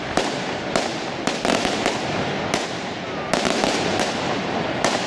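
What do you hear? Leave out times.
Fireworks going off.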